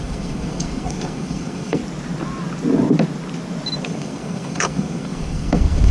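DSLR camera shutter firing single frames: a handful of sharp separate clicks, a second or more apart. A low rumble starts to rise near the end.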